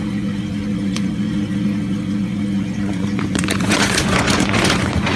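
Steady low electrical hum from running aquarium equipment. A little over halfway through, a dense stretch of crackling and rustling, handling noise as the phone is swung around, comes in over it.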